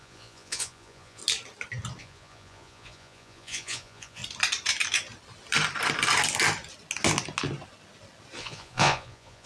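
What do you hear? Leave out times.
Hen's eggs being cracked open one by one into a bowl: scattered sharp taps and knocks of shell.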